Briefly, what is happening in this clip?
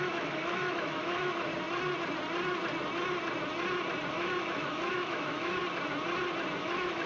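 Starter cranking the Cummins Big Cam IV 400 inline-six diesel of a 1988 Kenworth K100E that has sat unused for nine years. The engine turns over steadily for a long stretch with an even rising-and-falling rhythm and does not catch.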